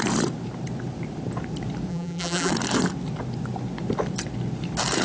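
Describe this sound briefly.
A person tasting wine, slurping it and drawing air through it in the mouth.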